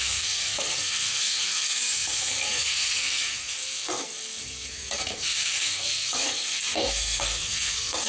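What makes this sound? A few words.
frying food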